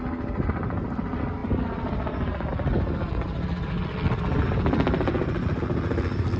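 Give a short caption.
Police helicopter circling overhead.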